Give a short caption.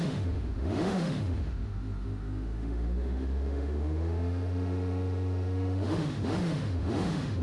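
Kawasaki ZZR1400 Performance Sport's inline-four engine, through Akrapovic titanium silencers, starting and idling.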